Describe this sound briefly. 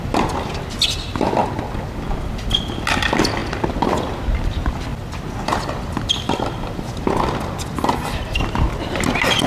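Tennis balls being struck with rackets and bouncing on a hard court during a rally: a string of sharp, irregularly spaced pops.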